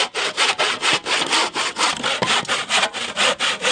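Hand saw cutting through a dry, dead branch in quick back-and-forth strokes, about five a second, stopping abruptly near the end.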